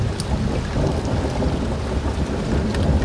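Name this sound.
thunderstorm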